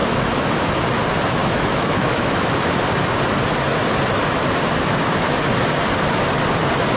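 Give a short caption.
Waterfall water rushing in a steady, unbroken stream of noise that holds the same level throughout.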